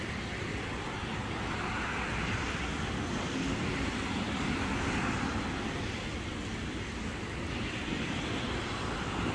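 Cars passing on a wet, flooded road, their tyres hissing and swelling twice as vehicles go by, over a steady wash of rain.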